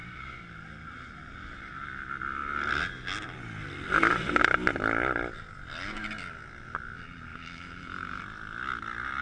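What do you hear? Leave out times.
Motocross dirt bike engines revving up and falling off as the bikes ride the track, over a steady high drone.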